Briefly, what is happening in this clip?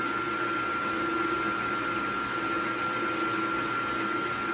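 Benchtop milling machine's spindle motor running steadily.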